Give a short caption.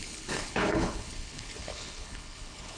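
Shrimp sizzling steadily as they sauté in melted butter in a frying pan.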